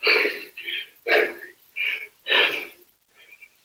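A man breathing hard from exertion during a dumbbell exercise: quick, short puffs and gasps, about two a second, growing fainter toward the end.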